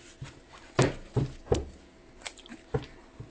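Oracle cards and a card deck being handled and set down on a tabletop: three sharp taps between a half and one and a half seconds in, the first the loudest, then a softer one about two and a half seconds in.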